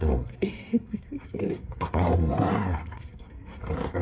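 Two dogs play-fighting, growling and snarling in rough bursts, with longer growls about two seconds in and near the end.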